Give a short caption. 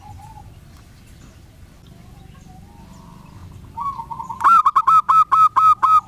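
Zebra dove (perkutut) singing.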